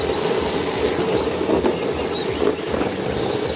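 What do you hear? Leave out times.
RC drift car running, heard from a camera mounted on its body: a steady rumble of tyres on asphalt and wind on the microphone, with a high electric-motor whine that comes and goes and wavers with the throttle.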